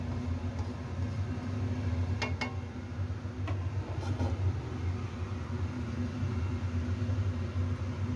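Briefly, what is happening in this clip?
Steady low hum of a kitchen fan. Over it come scattered clicks and scrapes of a spatula against a wok as braised fish is lifted onto a plate and the sauce is poured over it.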